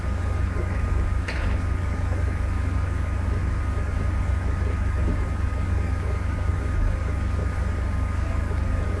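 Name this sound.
hum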